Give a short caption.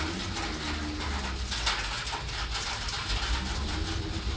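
Thunderstorm wind and rain through an open window: a steady low rumble under a hiss of rain.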